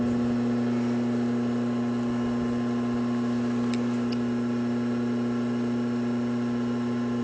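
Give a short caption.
Steady electrical hum, with its strongest tone near 240 Hz over a lower band near 120 Hz, running under the whole stretch.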